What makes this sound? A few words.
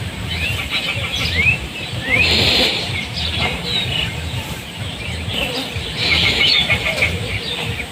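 bird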